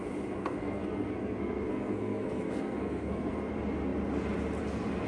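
LeBlond sliding-bed engine lathe running under power, its spindle and headstock gearing turning with a steady mechanical hum and one faint click about half a second in.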